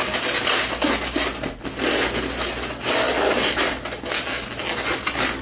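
Latex twisting balloons rubbing and crinkling against each other and the hands as they are twisted and locked together, an irregular, unbroken handling noise.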